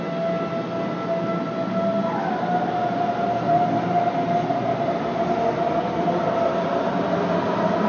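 Underground metro train running, heard from inside the car: a steady electric motor whine that rises in pitch about two seconds in, over running noise that grows louder.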